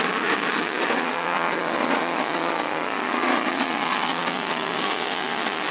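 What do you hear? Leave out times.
Engines of several speedway sedan race cars running hard at racing speed, their overlapping pitches rising and falling as they accelerate and lift off through the turns.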